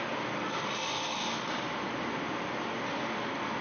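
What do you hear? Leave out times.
Steady whir of an electric pedestal fan running close by, over metalwork on a steel-sheet floor.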